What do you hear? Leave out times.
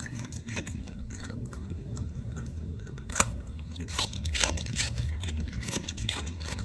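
Small dog chewing pieces of raw red bell pepper, with irregular crunches.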